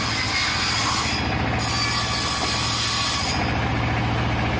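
Sawmill circular saw running with a steady motor hum while a plank of waru (sea hibiscus) wood is fed through the blade; the high hiss of the cut thins out briefly twice.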